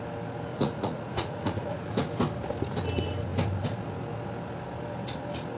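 Irregular sharp knocks and taps, about a dozen, over a steady low hum: the noise of building work going on in the house.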